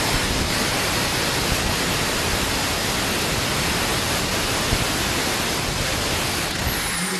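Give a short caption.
Osaka 1100 W angle grinder running free with no disc fitted: a steady, loud hiss of motor and fan with a high whine.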